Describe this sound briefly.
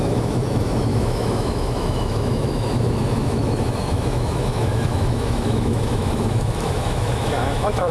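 Boeing 737 jet engines at low power, heard from inside the cockpit while the airliner rolls and taxis: a steady low hum.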